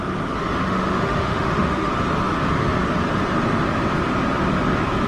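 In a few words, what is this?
pet dryer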